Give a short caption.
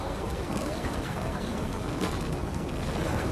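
Container ship passing on a river: a steady low rumble under the rushing, splashing water of its wake.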